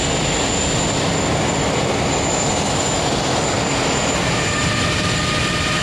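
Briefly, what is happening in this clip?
Airbus A380's four Rolls-Royce Trent 900 turbofan engines running: a steady jet noise.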